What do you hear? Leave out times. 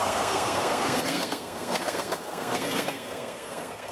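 Siemens Desiro diesel multiple unit approaching on the track.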